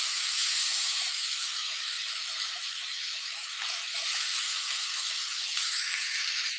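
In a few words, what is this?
frying food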